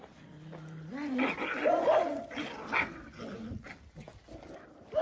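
Several dogs growling and yipping as they scuffle together, with one sharp bark about three seconds in.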